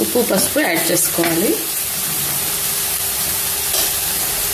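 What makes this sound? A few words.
frying food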